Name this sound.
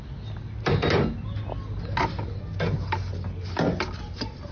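knocks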